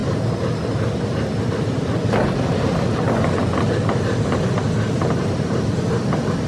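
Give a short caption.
Tsukuba Express electric train running at speed, heard from inside the driver's cab and sped up to double speed: a steady running noise of wheels on rails.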